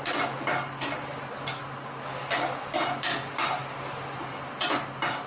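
Metal spoon knocking and scraping against a nonstick kadai in about a dozen irregular sharp clinks, over a faint sizzle of cumin seeds tempering in hot oil.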